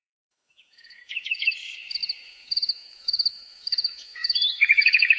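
Crickets chirping: short, high, trilled chirps repeating about every two-thirds of a second, with a lower chirping beneath, starting about a second in.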